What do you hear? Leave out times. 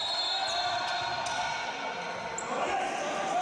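Handball game sound in a reverberant sports hall: players and people courtside shouting and calling over each other, with the ball bouncing on the court.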